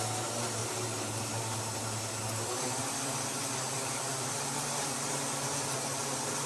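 Mondial countertop blender running at full speed, blending soaked rolled oats with water into oat milk: a steady motor hum under a whooshing churn of liquid. The hum rises slightly in pitch about two seconds in.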